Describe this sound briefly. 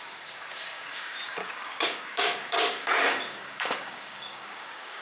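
Hammer striking nails into the wooden planks of a bench: two runs of about five or six sharp blows with a pause between.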